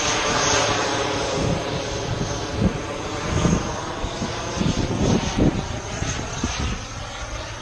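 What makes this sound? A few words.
model airplane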